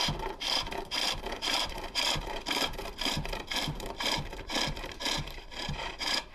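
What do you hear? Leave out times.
Turning tool cutting a Jacaranda plate spinning on a spring-pole lathe: a rapid rhythm of scraping cutting strokes as the treadle drives the work back and forth.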